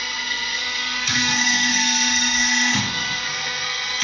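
Hydraulic sheet-metal bending machine running with a steady electric hum. About a second in, a click starts a louder whine that holds for about a second and a half while the sheet is bent, then drops back to the hum. A sharp clunk comes near the end.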